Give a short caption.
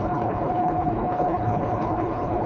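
Cab noise of a vehicle driving at highway speed.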